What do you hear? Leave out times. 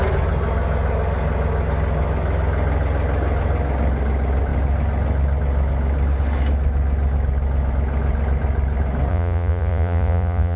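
Farm tractor's diesel engine running steadily as the tractor drives over deep snow.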